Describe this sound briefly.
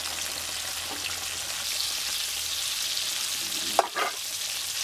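Quail pieces deep-frying in hot oil in an iron karahi over a wood fire: a steady sizzling hiss with occasional small clicks from a metal spoon stirring them.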